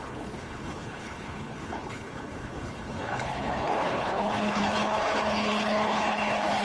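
A motor vehicle's engine passing by: over quiet room tone, a steady engine note swells in about halfway through, holds for a few seconds, then fades near the end.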